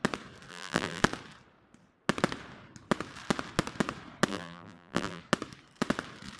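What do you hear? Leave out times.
Aerial fireworks display.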